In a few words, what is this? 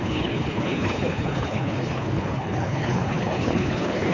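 traffic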